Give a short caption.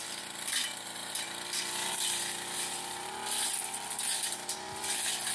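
Backpack brush cutter's small two-stroke engine running under load, its pitch wavering as the cutter works, with frequent sharp clicks and clinks of the spinning cutting head striking weed stems and woody shrubs.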